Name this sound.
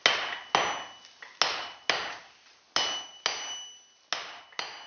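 forging hammer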